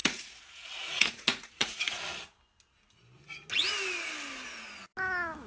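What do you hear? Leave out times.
A cat batting at a handheld plastic appliance.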